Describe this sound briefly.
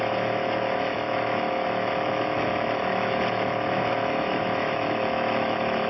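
Boat engine running steadily, heard on board.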